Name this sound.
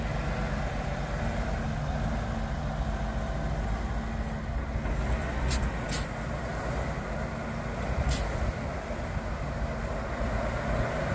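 truck engine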